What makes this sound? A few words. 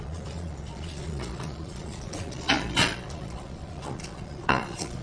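cat claws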